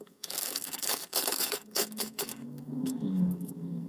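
Plastic courier mailer bag crinkling and rustling in a string of sharp bursts as it is handled and opened.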